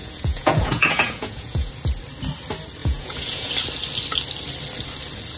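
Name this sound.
frying fish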